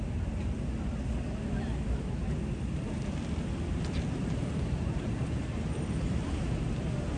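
Busy city street ambience: a steady low rumble of passing traffic with faint voices of people nearby.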